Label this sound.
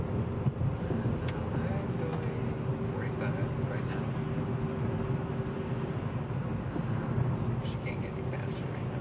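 car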